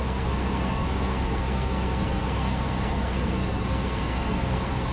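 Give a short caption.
Cessna 172's piston engine and propeller running steadily in flight, a constant low drone heard inside the cabin along with the rush of air over the airframe.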